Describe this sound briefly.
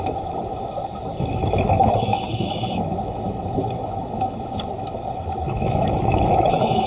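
Scuba diver breathing through a regulator underwater.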